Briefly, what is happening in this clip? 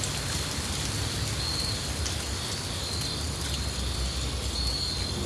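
Steady rain falling.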